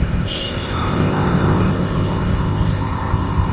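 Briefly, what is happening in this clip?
Motorbike running along a wet road, with wind rumbling on the microphone.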